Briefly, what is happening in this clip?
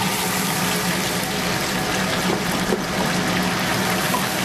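Battered whole chickens deep-frying in a commercial fryer: the hot oil bubbles and sizzles in a loud, steady hiss. A steady low hum runs underneath.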